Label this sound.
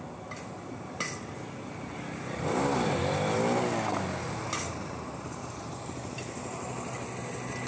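motorcycle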